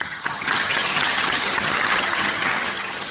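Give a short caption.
Small audience applauding: a few scattered first claps.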